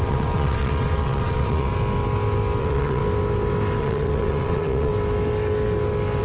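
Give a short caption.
Race jet boat's engine running hard at high speed, heard onboard.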